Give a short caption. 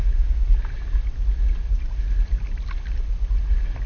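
Boat-side ambience: a low, uneven rumble of wind and water lapping against the boat's hull, with a few faint knocks and splashes scattered through it.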